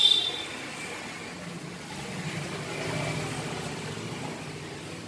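An engine running with a steady low hum that swells a little in the middle. A sharp metallic clink rings out right at the start.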